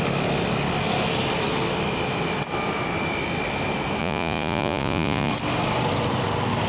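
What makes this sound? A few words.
traffic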